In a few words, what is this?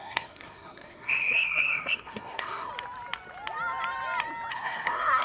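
cheering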